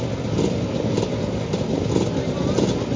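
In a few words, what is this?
motorcycle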